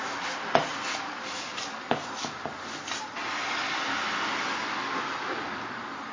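Hands working a raw mince-and-bulgur köfte mixture in a plastic bowl, pulling off small pieces and rolling them: soft rubbing and squishing, with two light knocks about a second and about one and a half seconds in.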